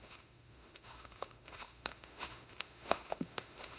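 Thick homemade slime being squeezed and pulled in the hands: a string of faint sticky clicks and pops, coming more often from about one and a half seconds in.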